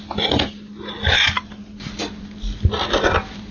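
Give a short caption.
A knife cutting through a soft layered tiramisu in a dish.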